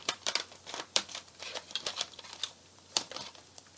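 Plastic CD jewel case being opened and handled: a quick run of small clicks and crackles through the first couple of seconds, then a single sharper click a little after three seconds in.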